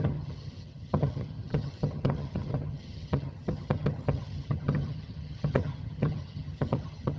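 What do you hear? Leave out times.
Fireworks display.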